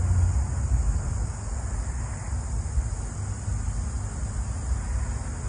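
Crickets trilling steadily at a high pitch, over a low rumble.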